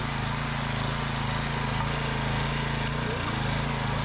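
Yanmar MT3e mini tiller's small petrol engine running steadily under load as its tines churn through dry soil, with a brief dip in the engine note about three seconds in.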